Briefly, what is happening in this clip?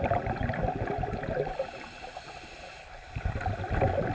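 Scuba regulator breathing heard underwater.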